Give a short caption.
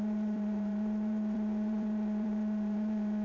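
Steady electrical hum at one low pitch with a fainter higher tone above it, holding level and unchanging.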